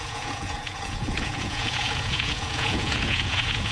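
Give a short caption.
Mountain bike tyres crunching over gravel while wind buffets the GoPro's microphone, a steady low rumble with a dense crackle of small stones.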